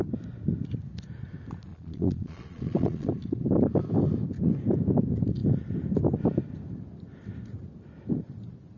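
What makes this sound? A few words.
wind, footsteps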